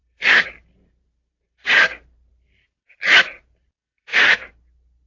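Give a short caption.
A ferret making a series of short, sharp, noisy puffs.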